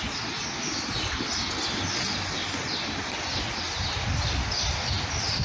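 A bird calling over and over in short, high, falling notes, about two a second, over a steady outdoor hiss.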